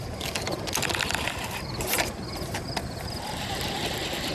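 Fishing reel clicking as it is worked: a sharp click about a second in, then a quick run of clicks, then a fainter tick.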